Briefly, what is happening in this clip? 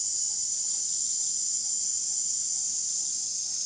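A steady, high-pitched chorus of insects shrilling without a break.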